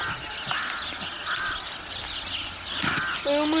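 A bird in the background calling in several short, same-pitched calls spread a second or more apart, over a few faint knocks; a man's voice comes in near the end.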